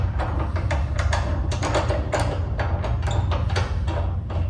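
A chrome lockshield radiator valve being screwed onto a steel panel radiator by hand: a run of quick, irregular small metallic clicks and ticks over a low steady hum.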